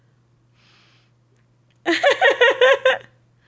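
A woman laughing: a quick run of about six high-pitched "ha"s lasting about a second, starting a little past halfway through.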